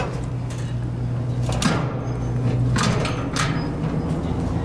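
Three sharp metal clunks, about two, three and three and a half seconds in, with lighter clicks between them, as a steel axle rod is worked in the leg frame of a barbecue grill, over a steady low hum.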